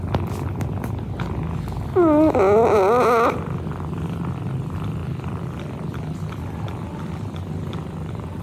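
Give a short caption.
Cat purring steadily during nursing. Two short, wavering, trilling animal calls break in.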